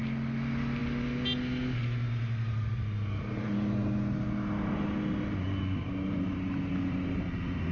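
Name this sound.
motorcycle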